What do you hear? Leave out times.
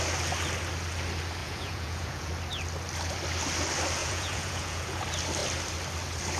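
Wind on the microphone and water noise over the steady low drone of a ferry's engines.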